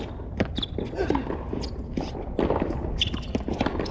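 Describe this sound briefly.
Tennis rally on a hard court.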